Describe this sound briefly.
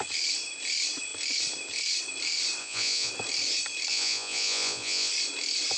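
Night insect chorus.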